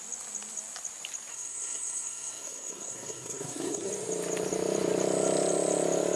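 Crickets chirping in a steady, even, high pulse. From about three and a half seconds in, an engine's steady hum rises and becomes the loudest sound, then runs on evenly.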